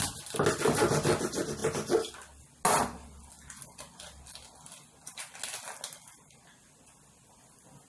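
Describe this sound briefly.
A kitchen knife sawing through a block of tofu on a plastic cutting board, in a quick run of short scraping strokes.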